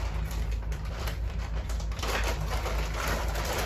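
A plastic shipping bag crinkling and rustling as it is opened and a swimsuit is pulled out of it, busiest in the second half.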